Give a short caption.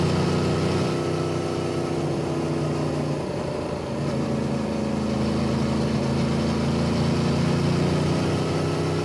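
Yamaha MT-10's crossplane inline-four engine running under way on the bike, its note rising and falling with changes in engine speed.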